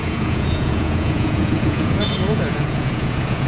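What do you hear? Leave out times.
Mahindra Novo 655 DI tractor's diesel engine, heard from the driver's seat.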